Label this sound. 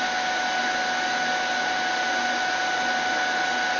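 TIG welder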